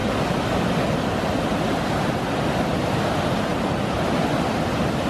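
Floodwater rushing through four open spillway shutters of a dam barrage and churning below the gates: a loud, steady roar of falling water.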